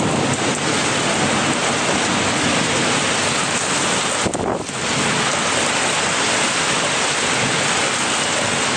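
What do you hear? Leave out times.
Torrential rain pouring steadily, with low rolls of thunder swelling up now and then during a heavy thunderstorm.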